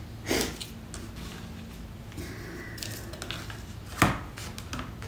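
A few faint taps and light scrapes from a clear plastic ruler and chalk being handled on a stretched canvas, the loudest tap about four seconds in.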